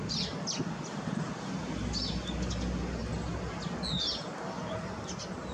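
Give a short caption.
Small birds chirping.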